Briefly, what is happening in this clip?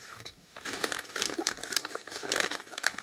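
Clear plastic bag crinkling and crackling as it is handled.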